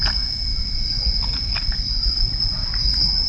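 Crickets trilling steadily in one continuous high-pitched tone, over a low rumble, with a few faint clicks and scrapes in the first half.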